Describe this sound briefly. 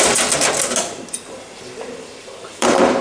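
Rapid metallic clicking and rattling of a padlock being forced with a small hand tool against a metal locker door.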